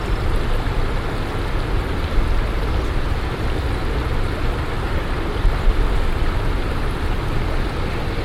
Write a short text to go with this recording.
On the river bank, Stream sound